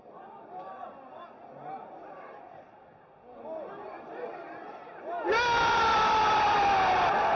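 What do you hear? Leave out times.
Football stadium crowd murmuring with scattered shouts as an attack builds.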